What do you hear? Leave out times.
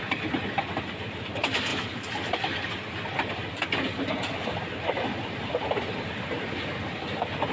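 Locomotive on the move, its steady running noise heard from the cab, with irregular clicking of the wheels over rail joints.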